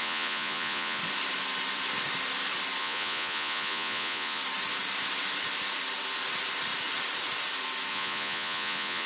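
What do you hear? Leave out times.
A random orbital sander running against a wooden handle that spins in a drill used as a makeshift lathe: a steady high hiss of sanding over the motors' steady whine, starting abruptly.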